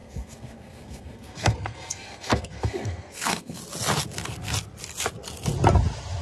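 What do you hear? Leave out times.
A knife cutting and scraping along a raw rack of ribs on a wooden cutting board, with the fat layer being ripped back from the ribs.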